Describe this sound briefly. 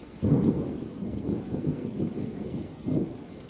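Thunder over steady rain.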